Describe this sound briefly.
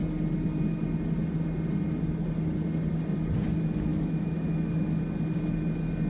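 Scania N230UD double-decker bus 'hoovering': a steady vacuum-cleaner-like whine made of several held tones.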